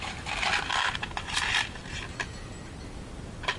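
A packet of jelly beans being handled: several short rustling bursts in the first half, as beans are picked out.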